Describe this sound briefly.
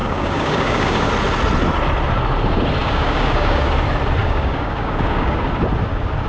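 Heavy diesel rotator tow truck running and pulling away with a utility truck in tow.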